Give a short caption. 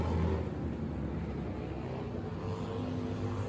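Dirt bike engines racing past on a dirt track, their pitch rising and falling as the riders work the throttle.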